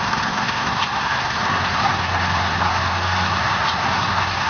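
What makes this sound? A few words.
motorcycle engine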